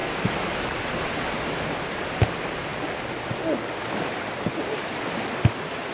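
Gentle surf washing onto a sandy beach as a steady hiss, broken by three short, sharp thumps.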